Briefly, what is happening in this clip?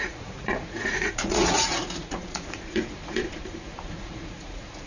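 A wire-mesh skimmer clinking and scraping against a steel pot and a steel plate while lifting wet cauliflower florets out of hot water.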